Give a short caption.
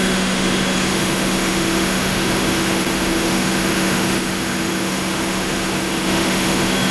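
Steady whir of the cone calorimeter's air-handling system (exhaust blower and gas-sampling pump) running, with a low hum.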